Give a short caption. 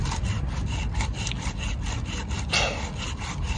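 PSKook wooden bow drill being worked: the spindle rubbing in the fireboard as the bow is pushed back and forth in a steady, even rhythm of wood on wood. This is the early drilling stage, before any smoke or ember.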